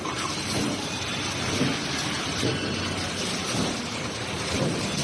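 Steady, loud machinery din of a hot-forging production line running, with a few short knocks.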